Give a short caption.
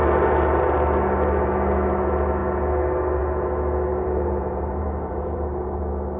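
Large hanging gongs struck with soft-headed mallets, two at once.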